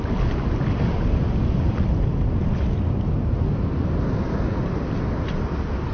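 Ocean surf breaking and wind buffeting the microphone: a loud, steady rush with a few faint clicks.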